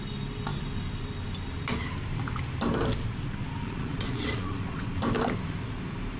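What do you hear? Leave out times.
A metal spoon clinking and scraping against a metal pan in irregular knocks while ladling warm sugar syrup over a fried pastry, with the syrup pouring back into the pan.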